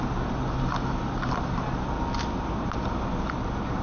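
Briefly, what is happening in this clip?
Shopping cart being pushed through a store aisle: a steady low rumble and hum, with scattered clicks and rattles.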